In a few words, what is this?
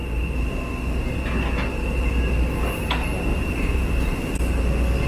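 machinery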